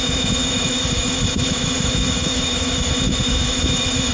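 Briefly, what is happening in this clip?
DJI Avata 2 FPV drone sitting armed on the ground with its motors and propellers spinning at idle: a steady whine of several pitches over an uneven low rumble.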